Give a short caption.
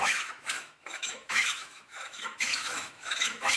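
A small Japanese hand plane shaving the edge of a walnut board in quick repeated strokes.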